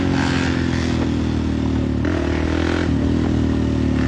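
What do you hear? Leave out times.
Dirt bike engines revving, their pitch climbing and dropping over and over as the throttle is worked.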